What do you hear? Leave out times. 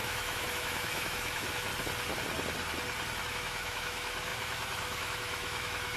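Police motorcycle engine running steadily as the bike is ridden, with continuous engine and road noise.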